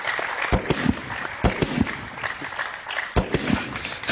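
Studio audience applauding, with a few loud separate claps standing out over the steady clapping.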